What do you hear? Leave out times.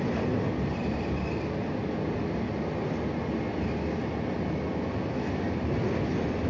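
Cabin ride noise of a New Flyer XN60 articulated bus under way: a steady drone of road rumble and its Cummins Westport ISL G natural-gas engine.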